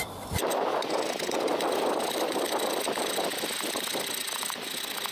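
Edge of a Cold Steel Special Forces shovel's steel blade scraping and shaving curls off a stick of wood, a continuous rasping that starts about half a second in.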